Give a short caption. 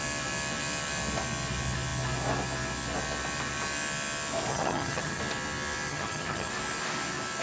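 Andis five-speed electric dog clipper running with a steady, even hum.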